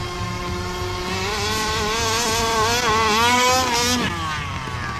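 HPI Baja 5B's stock 29cc two-stroke petrol engine revving hard as the buggy accelerates, its pitch climbing and wavering with the throttle. About four seconds in, with the car in the air off a jump, the note breaks off and the revs fall away in a descending whine.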